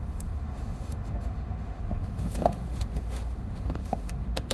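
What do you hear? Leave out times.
Dog chewing and gnawing on a raw deer rib cage: scattered crunches and clicks of teeth on bone.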